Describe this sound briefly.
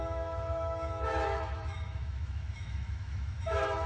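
Locomotive multi-chime air horn sounding two long blasts, several notes at once.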